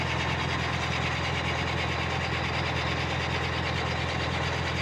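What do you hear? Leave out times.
A heavy diesel truck engine running with a steady low drone.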